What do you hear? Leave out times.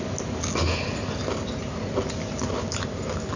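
Several people chewing and biting into deep-fried chicken gizzards in crisp batter, close to the microphone: irregular crunches and chewing, with a few louder crunches scattered through.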